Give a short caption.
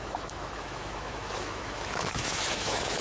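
River water flowing steadily.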